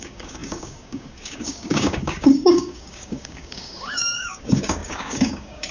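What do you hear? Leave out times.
Young kittens mewing.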